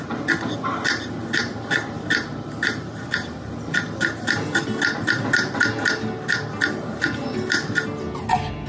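Kitchen knife chopping onion finely on a cutting board: sharp, evenly spaced taps of the blade on the board, about two to three a second.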